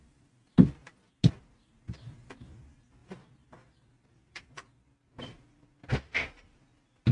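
Scattered knocks and thumps of someone moving about a room and shutting a door, with the two sharpest knocks about half a second in and a cluster near the end. Faint bird chirps come through from outside.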